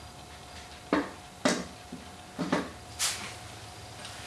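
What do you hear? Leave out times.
About six sharp, irregular metal clicks and knocks as the EGR pipe is worked into place on a supercharged GM 3800 engine, over a faint steady hum.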